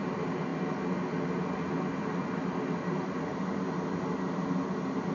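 Gas furnace running with its draft inducer motor on and the burners lit: a steady, even rushing hum with no change.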